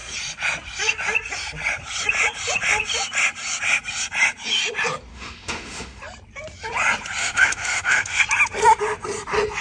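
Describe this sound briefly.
Chained pit bull-type dog panting hard and whining in long, high drawn-out stretches, with a few barks.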